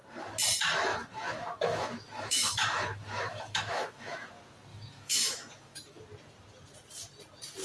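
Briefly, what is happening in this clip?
A person's forceful exhalations.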